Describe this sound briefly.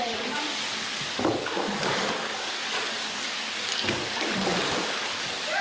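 Hot-spring bath water churned and splashed by a long wooden yumomi paddle pushed back and forth through it, a steady rushing and splashing.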